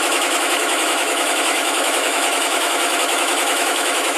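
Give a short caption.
Factory machinery running steadily with a fast, even mechanical clatter that never lets up.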